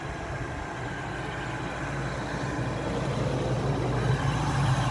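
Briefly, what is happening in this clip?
Ford 5.4-litre V8 idling steadily.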